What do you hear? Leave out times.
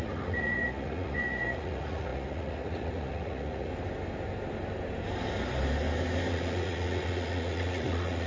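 Heavy mining machines running together: the diesel engines of a Liebherr 9400 excavator and a CAT 785C haul truck during loading.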